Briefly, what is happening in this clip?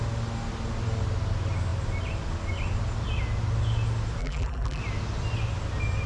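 Songbirds chirping in many short calls over a steady low rumble.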